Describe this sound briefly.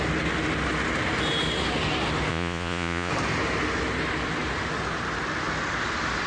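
Motor vehicle engine running steadily with road noise.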